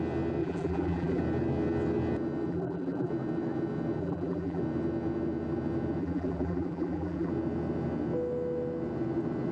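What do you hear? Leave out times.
Cabin noise of a Boeing 737-800 in flight, heard from a window seat over the wing: the steady drone of its CFM56-7B turbofan engines with the roar of airflow past the fuselage.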